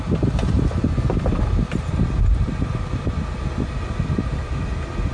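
Car driving slowly, heard from inside the cabin: a low engine and road rumble with irregular small bumps, a heavier thump about two and a half seconds in.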